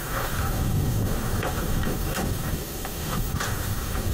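A few faint, irregular clicks of metal tweezers and small plastic kit parts tapping together as an undercarriage part is worked into its locating hole. The sharpest click comes a little past halfway.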